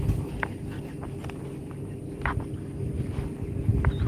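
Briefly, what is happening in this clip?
Steady engine hum of an aquatic weed-harvester boat running.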